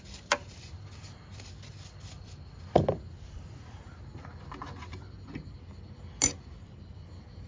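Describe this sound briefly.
Scattered sharp metallic clicks and taps from a brass key being handled, taken out of and set into the clamp jaws of a Black Widow key cutting machine, with a faint steady low hum underneath. The cutter is not running.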